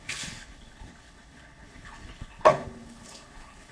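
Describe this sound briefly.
Water from a kitchen tap splashing and dripping as a cup is rinsed in a stainless steel sink, with small clicks and knocks.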